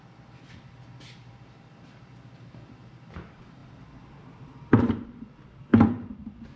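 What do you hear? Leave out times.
Mild steel plasma-table slats being lifted out of the water table: scattered light metal clinks and knocks over a steady low hum.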